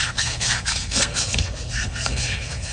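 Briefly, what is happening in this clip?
Toothbrush bristles scrubbing through foam on a lawn mower wheel's rim.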